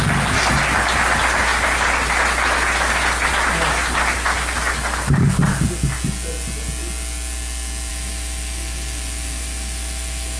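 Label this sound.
applause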